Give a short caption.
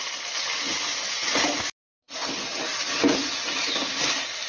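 A steel spatula stirring and tossing chopped vegetables in a non-stick pan over a steady light sizzle, with a few sharp clinks where the spatula strikes the pan.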